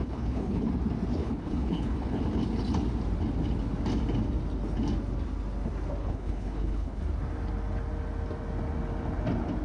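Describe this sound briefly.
Bulldozer working: diesel engine rumbling under load while the steel tracks clank and rattle.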